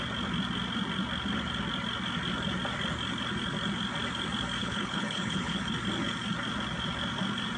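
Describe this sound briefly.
Reef aquarium equipment running: a steady low mechanical hum with a higher, even whir, as from the tank's circulation and return pumps.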